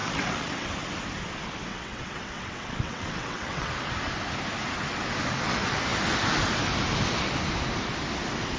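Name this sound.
ocean waves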